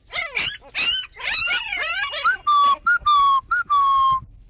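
A litter of very young pit bull puppies whining and yelping in high, wavering cries. About two and a half seconds in come four loud, steady, high-pitched whines.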